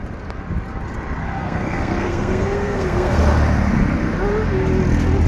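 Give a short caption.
Road traffic and wind rumbling over the microphone while riding a bicycle on a busy road.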